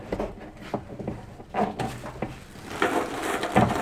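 Hands working at hoses and fittings in a van's engine bay: irregular clicks, small knocks and rustling, with a busier stretch of rustling near the end.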